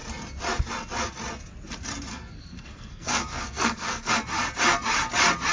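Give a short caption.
Handsaw cutting through a wooden board.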